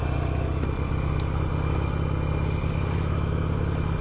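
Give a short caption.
Harley-Davidson Sportster Iron 883's 883 cc air-cooled V-twin running while the motorcycle is ridden, its pitch rising and falling several times as the throttle is opened and closed.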